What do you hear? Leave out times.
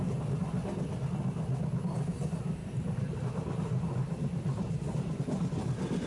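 Passenger train running, heard from inside a sleeper coach.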